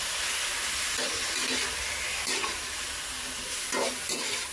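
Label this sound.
stirring wok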